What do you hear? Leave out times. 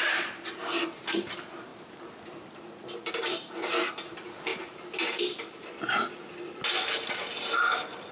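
Steel wire rope being fed and pulled over a pulley and through a steel press frame by hand: irregular scraping and light metallic clinks.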